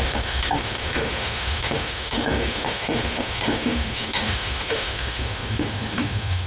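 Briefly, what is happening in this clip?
Beef sizzling as it fries in a stainless steel pot, with a metal spoon scraping and knocking against the pot as the meat is stirred.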